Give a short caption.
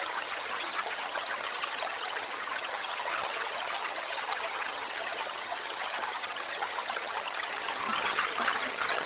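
Fast-flowing river water rushing steadily.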